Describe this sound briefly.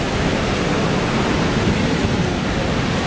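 Steady, unbroken rush of Niagara's Horseshoe Falls heard at close range, a dense wall of water noise, with faint voices of people nearby under it.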